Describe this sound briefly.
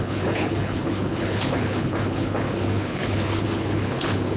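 Hands massaging a bare foot and ankle.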